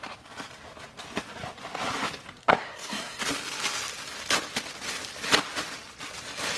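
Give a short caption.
Crinkling and rustling of packaging as a new carbon cabin filter is taken out of its box and wrapping.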